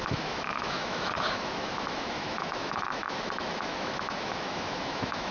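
Footsteps crunching and squeaking in fresh snow: irregular short crackles, bunched about a second and two and a half seconds in, over a steady hiss.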